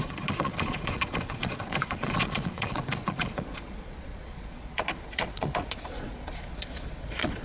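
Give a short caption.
Scattered small clicks and scrapes of a Torx T20 screwdriver turning out the screws that hold a car radio head unit in the dashboard.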